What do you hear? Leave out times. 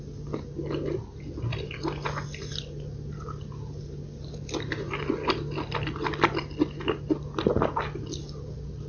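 A person biting into and chewing crispy fried chicken close to the microphone, with irregular crunches and crackles of the fried coating throughout.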